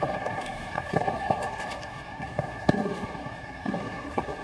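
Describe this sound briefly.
Tennis ball being hit with racquets and bouncing on a clay court during a children's rally.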